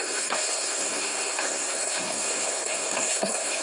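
Hive tool prying a wooden frame loose in a beehive box: a sharp click about half a second in and a fainter one about three seconds in, over a steady high-pitched chirring of insects.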